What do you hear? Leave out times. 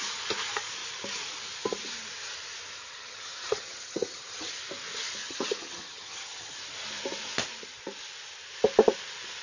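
Chicken pieces sizzling as they fry in an aluminium pot.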